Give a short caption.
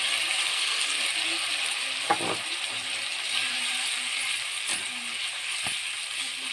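A yellow mixture sizzling in hot oil in a steel wok just after being poured in, the sizzle slowly dying down.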